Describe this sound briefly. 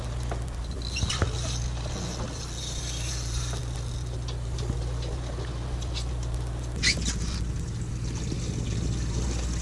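Sportfishing boat's engine running with a steady low hum. Patches of water hiss come and go over it, and a few short knocks sound on deck.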